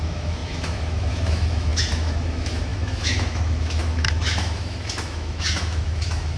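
Footsteps walking along a carpeted hallway, starting about one and a half seconds in: a soft scuffing step roughly every half second to second, over a steady low hum.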